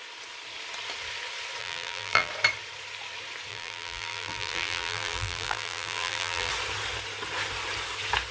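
Lamb and chicken pieces with yogurt sizzling in hot oil in a stainless steel pot, a steady frying hiss. Two sharp clicks come a little over two seconds in, and from about halfway a wooden spatula stirs and scrapes through the meat, with a few knocks against the pot near the end.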